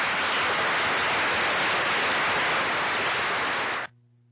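A steady burst of static-like hiss, loud and even, that starts abruptly and cuts off suddenly about four seconds in.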